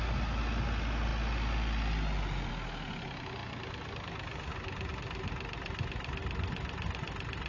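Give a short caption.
John Deere 750 compact tractor's three-cylinder diesel idling.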